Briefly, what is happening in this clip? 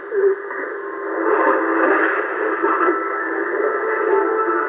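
Shortwave AM broadcast audio from an AOR AR3000A scanner's loudspeaker: narrow, tinny reception with tones in it, its sound shifting several times as the receiver is tuned onward across the 31-metre band.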